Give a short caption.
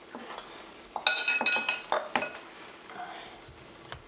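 Glassware and metal bar tools clinking as a cocktail is mixed.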